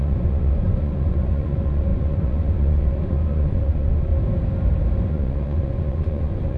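Steady low rumble inside the cabin of an Embraer E190 airliner taxiing, with a steady mid-pitched hum.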